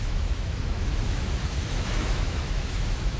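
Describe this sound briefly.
Steady roar of a large waterfall, masses of white water pouring over rocks, with a deep low rumble beneath the rushing hiss.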